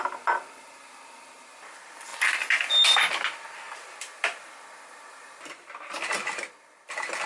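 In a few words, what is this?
sewing machine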